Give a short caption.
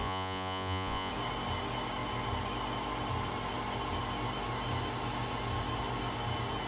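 5-axis CNC machining center milling a metal block under coolant: a steady whir of the spindle and cutting, with several constant whining tones over a hiss of coolant spray.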